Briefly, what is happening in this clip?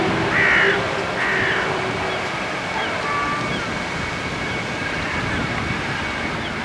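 Wind noise and a steady distant rumble.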